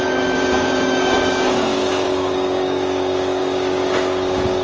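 Electric air pump running steadily while inflating an inflatable boat. Its tone changes slightly about two seconds in.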